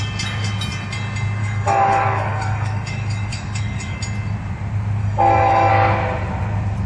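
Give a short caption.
Florida East Coast Railway diesel freight locomotive sounding its multi-tone air horn in six blasts, some short and some long, over the steady low rumble of the diesel engines, growing louder as the train approaches.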